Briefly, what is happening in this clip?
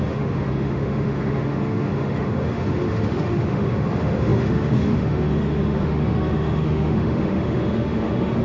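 Inside a New Flyer XN60 articulated natural-gas bus cruising at freeway speed.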